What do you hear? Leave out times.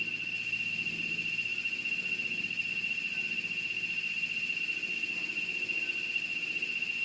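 A steady high-pitched whine at one constant pitch, unbroken and unchanging, over a faint low hum.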